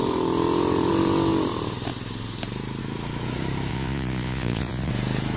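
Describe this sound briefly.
ATV engines running.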